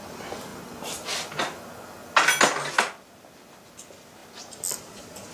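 Metal hand tools clinking and clattering, with a short loud clatter about two seconds in.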